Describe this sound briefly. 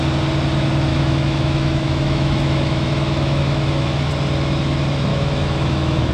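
Claas Jaguar self-propelled forage harvester engines running steadily, in several cut-together shots.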